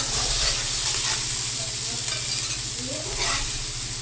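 Blackened perch and panfish fillets sizzling in a hot cast iron skillet, a steady frying hiss.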